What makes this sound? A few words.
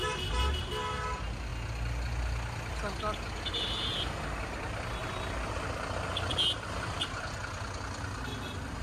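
traffic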